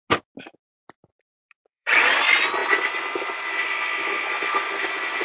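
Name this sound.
paddle mixer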